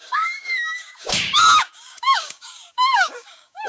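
A woman crying out and screaming in pain after a slap to the face: a string of short wailing cries, the loudest about a second in.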